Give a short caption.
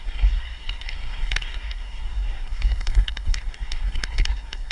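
Downhill mountain bike descending a dirt singletrack: wind rumble on the microphone, a steady rolling hiss, and frequent sharp clicks and rattles from the bike over bumps.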